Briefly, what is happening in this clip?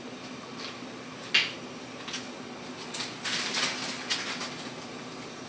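Dishes and kitchenware being handled and set down.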